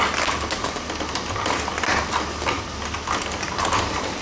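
Linesman's pliers twisting four stripped 14-gauge solid copper neutral wires together: irregular clicks and scrapes of metal jaws on copper, the sharpest about two seconds in.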